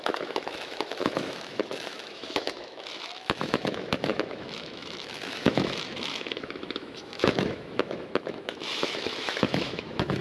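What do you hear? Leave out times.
Fireworks display: aerial shells bursting in a continuous run of bangs and crackling.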